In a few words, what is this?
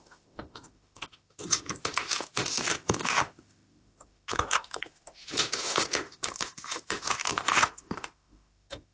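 plastic tray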